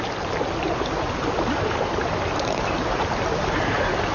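Steady flowing water of a shallow river running over gravel, with a few faint sharp clicks about two and a half seconds in.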